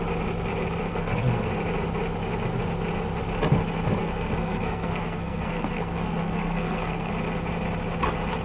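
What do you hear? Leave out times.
A steady machine-like hum with a few short clicks and knocks.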